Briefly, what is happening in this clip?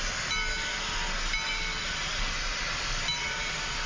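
1928 Lima Shay geared steam locomotive moving off slowly.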